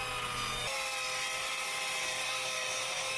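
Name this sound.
circular saw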